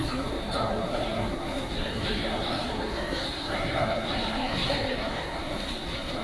김해 문화의 전당 윤슬미술관, Gyeongsangnam-do - In the museum inside
In the museum inside